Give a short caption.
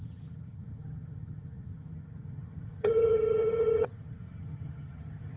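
Telephone ringback tone on an outgoing call.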